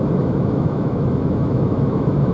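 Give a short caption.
Steady road and tyre noise with wind rush heard inside the cabin of a Renault Zoe electric car cruising at around 80 km/h.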